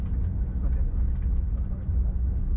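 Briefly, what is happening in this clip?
Cabin noise inside a Bombardier CRJ1000 regional jet taxiing: a steady low rumble with the constant hum and whine of its rear-mounted turbofan engines at taxi power.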